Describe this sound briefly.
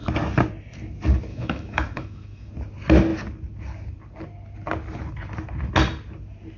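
Plastic clicks and knocks from a toy saw being handled and its parts pressed together on a tabletop.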